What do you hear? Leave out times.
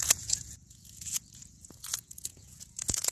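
Scissors snipping and crunching through the shell of a giant river prawn: a run of irregular crisp clicks and snaps.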